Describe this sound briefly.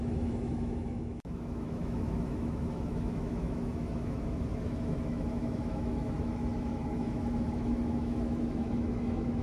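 Steady in-flight cabin noise of an Airbus A380 at cruise: low rumble and airflow hiss.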